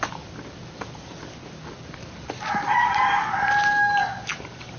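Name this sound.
rooster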